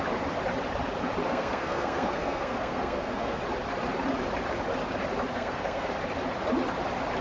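Steady rushing of flowing stream water, with one brief louder knock near the end.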